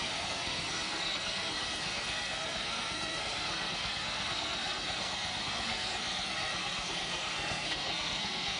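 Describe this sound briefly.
Homemade bandsaw mill running steadily under load, its band blade sawing lengthwise through a log, with the engine's drone and the cutting noise blended into one even din.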